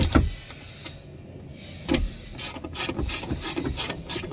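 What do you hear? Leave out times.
Socket ratchet clicking in short runs as a bolt is loosened.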